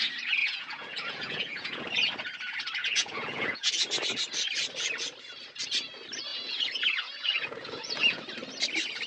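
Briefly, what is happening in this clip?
Budgerigars chirping and chattering, many quick warbling and scratchy calls overlapping without pause.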